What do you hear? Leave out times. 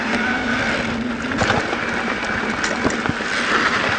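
Electric mountain bike rolling along a dirt trail: steady tyre and riding noise, broken by frequent clicks and rattles from the bike over the rough ground.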